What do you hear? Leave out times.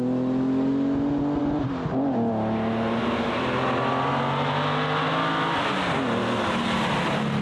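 1973 Valiant Charger E48's triple-carburettor 265 Hemi straight-six running hard under load. Its pitch rises and falls again and again as the car accelerates and backs off.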